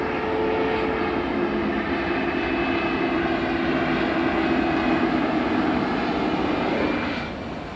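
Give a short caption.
Jet aircraft engines whining: several steady tones over a rushing noise.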